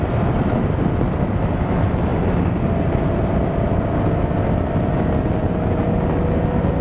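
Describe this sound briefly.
Motorcycle engine running at highway speed under loud, steady wind rush on a helmet-mounted microphone.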